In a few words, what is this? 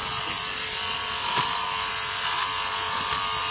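sheep clipper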